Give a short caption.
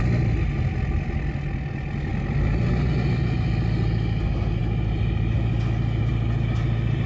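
Dual-rear-wheel pickup truck towing a loaded trailer drives past, its engine pulling under load and rising in pitch as it accelerates.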